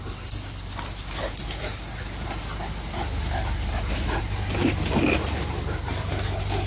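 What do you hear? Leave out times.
Large mastiff-type dogs and a puppy playing.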